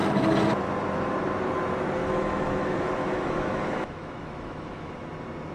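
Farm machinery running during maize chopping: the steady drone of tractor and forage harvester engines with a hum, changing abruptly about a second in and dropping to a quieter level about four seconds in.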